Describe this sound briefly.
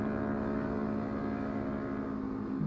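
Yamaha MT-25 parallel-twin engine running under way from the rider's seat.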